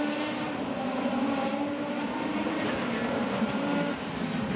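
Indy Lites race car engine running at high revs along the straight, a continuous loud note that shifts slightly up and down in pitch.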